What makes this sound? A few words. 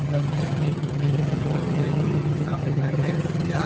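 vehicle engine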